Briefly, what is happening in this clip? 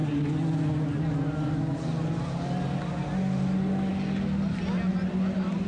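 Engines of several 1800-class autocross cars racing on a dirt track, revving up and dropping back over and over as they accelerate and lift through the corners.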